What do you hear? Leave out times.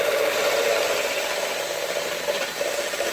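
Electric hand blender with a whisk attachment whisking almond milk and honey in a cup.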